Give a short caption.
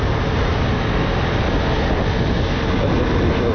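Motorcycle riding along at steady speed, its engine running under a heavy, even rush of wind on the helmet microphone.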